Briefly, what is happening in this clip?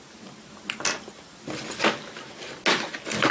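Small plastic toy pieces being handled, knocking and clicking against each other and the table. A handful of separate sharp taps and short clatters come with quiet gaps between.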